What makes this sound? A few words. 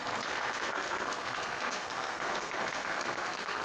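applause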